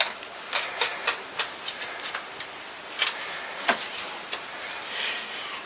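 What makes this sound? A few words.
feeding tongs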